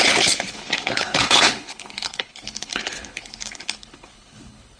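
Clear plastic bag crinkling as it is unwrapped for about two seconds, then fading to quieter scattered light clicks and taps as the contents are handled.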